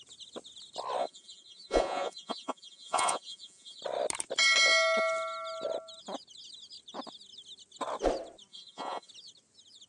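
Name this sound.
chicken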